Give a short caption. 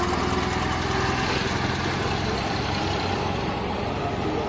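Engines of vintage vehicles running at low speed close by, a steady engine drone.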